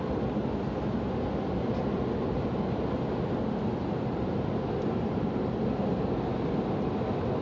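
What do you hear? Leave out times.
Steady in-cabin road noise of a car driving at a constant speed on a wet paved road: tyre hiss and engine hum with no change in pitch or level.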